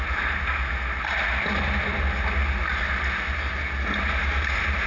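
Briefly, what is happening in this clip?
Ice hockey skate blades scraping and cutting the rink ice, a handful of short sharp scrapes over a steady low hum.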